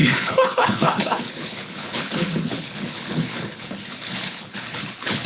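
Cardboard box and paper packing rustling and crinkling as they are handled.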